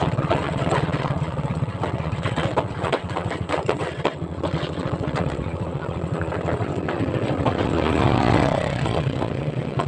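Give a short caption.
Small motorcycle engine running while riding over a rough dirt track, its pitch rising and falling with the throttle, with frequent knocks and rattles from the bumps.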